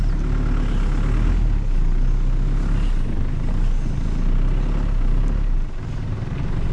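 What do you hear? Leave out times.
Ute's engine running as it drives across soft, muddy ground, heard from inside the cab as a steady low rumble.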